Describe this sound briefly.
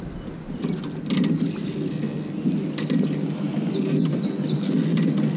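A spinning reel being cranked in short, irregular spells, its gears ticking and grinding.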